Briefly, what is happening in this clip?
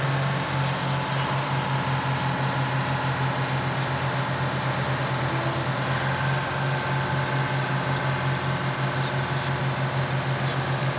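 Twin GM Detroit Diesel 6-71 two-stroke inline-six diesel engines of a Euclid TC-12 crawler dozer running as the machine travels and works, a steady, rapidly pulsing drone.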